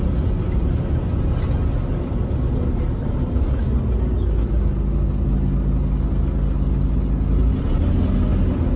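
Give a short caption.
London bus's diesel engine and drivetrain heard from inside the passenger cabin as the bus drives in traffic.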